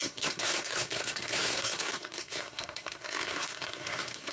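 Crinkly foil-lined plastic snack bag crackling as it is handled and pulled open. The dense crackle is loudest about halfway through and thins out near the end.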